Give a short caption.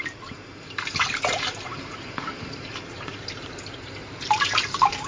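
Kitchen tap water splashing onto hands and a plastic colander in three short spells as sea cucumber is rinsed, with a dull knock late on.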